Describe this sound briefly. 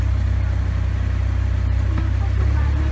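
Long-tail boat engine running steadily at low speed, heard from aboard the boat.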